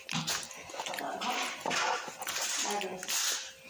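Children eating noodles with chopsticks: two sharp clicks and two short hissing slurps, with quiet murmured voices.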